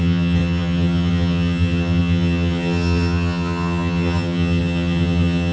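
Table saw running, its blade ripping a taper along a pine board fed on a homemade taper jig: a steady motor hum under the hiss of the cut, which sharpens for about a second midway.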